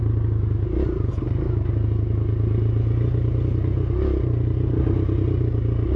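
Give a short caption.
Kawasaki KLX dirt bike's single-cylinder four-stroke engine running at modest revs over a rough trail, its engine speed rising and dropping. Occasional clattering knocks come from the bike riding over the bumps.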